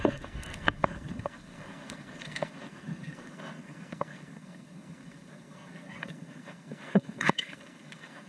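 Handling noise from landing a bass on rod and reel: scattered clicks, knocks and scrapes of the gear, with a cluster of louder knocks in the last two seconds as the fish is swung in. A low rumble stops about a second in.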